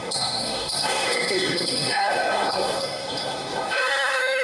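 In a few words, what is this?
game horn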